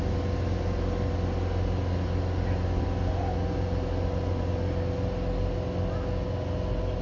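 Water-taxi boat's engine running steadily under way: a constant low drone with a steady hum over it.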